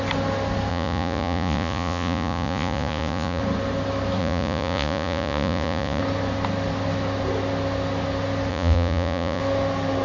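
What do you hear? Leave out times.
Steady machine hum holding several fixed pitches, with a few short knocks and clicks here and there.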